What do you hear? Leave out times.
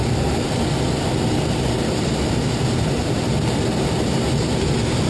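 Steady rush of air over a glider's canopy on aerotow, heard inside the cockpit, under the steady drone of the tow plane's engine ahead.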